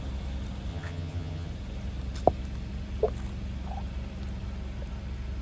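Car creeping forward with its engine running low and steady while its tyre crushes a row of toothpaste tubes. There is a sharp crack about two seconds in, then a short squeak about a second later as the tubes are squeezed and one splits open.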